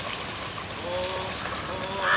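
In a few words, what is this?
crow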